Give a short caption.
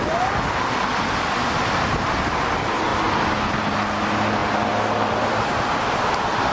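Fire trucks driving past in traffic: a loud, steady rush of engine and road noise.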